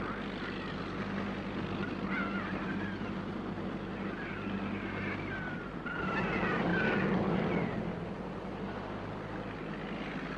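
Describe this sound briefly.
A boat's engine running with a steady low hum under a wash of noise, with many short high chirps over it.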